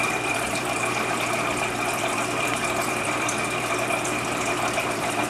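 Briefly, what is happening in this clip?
Aquarium filtration running: a steady wash of trickling, splashing water with a thin high whine held underneath.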